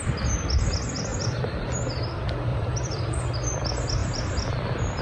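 A small songbird singing two quick runs of high repeated notes, each about a second long, a few seconds apart, with scattered single chirps between them. Under it is a steady rushing noise with a low rumble.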